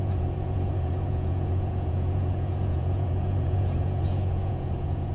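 Thomas Saf-T-Liner HDX school bus's Cummins ISL 8.9 inline-six diesel running, a steady low drone heard from inside the passenger cabin.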